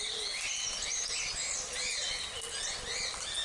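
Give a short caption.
Small birds chirping and twittering, many short high calls overlapping one another all the way through, faint over a steady low hiss.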